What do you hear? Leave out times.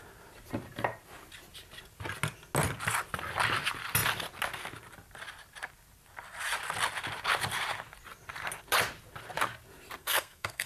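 A sheet of sandpaper being handled, rustling and scraping, among scattered clicks and knocks of tools and the knife being picked up and set down on a workbench.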